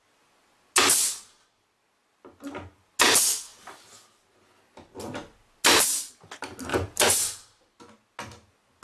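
A power stapler firing blind staples into an oak face board: about half a dozen sharp shots a second or two apart, with quieter clicks and knocks between them as the board is held and the tool is moved.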